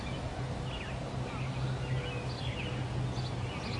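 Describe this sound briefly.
Small birds chirping in short, scattered calls over a steady low outdoor hum.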